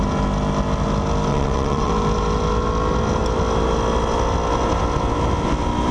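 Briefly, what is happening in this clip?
Motorcycle engine at racing speed, its pitch rising and falling as the revs change through the corners, with heavy wind noise buffeting the onboard camera's microphone.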